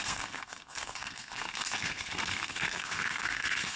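Crinkling and rustling as a cloth gift pouch is handled open and a stack of paper scratch cards is pulled out of it, a dense crackle that gets louder near the end.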